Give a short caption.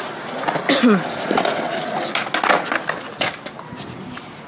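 Skateboard wheels rolling over concrete, with several sharp clacks of the board.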